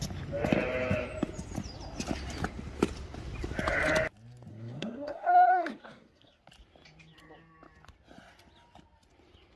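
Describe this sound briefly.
Sheep bleating.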